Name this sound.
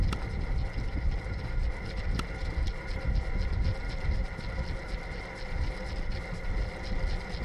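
wind noise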